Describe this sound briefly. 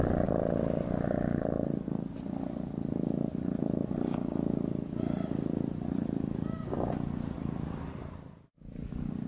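Domestic cat purring continuously, a low, pulsing rumble.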